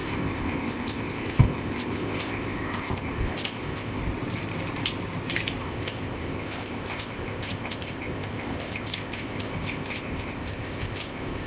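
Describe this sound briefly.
A plastic mirror cube being turned layer by layer in the hands, with scattered light clicks and clacks of the moving pieces over a steady background hiss.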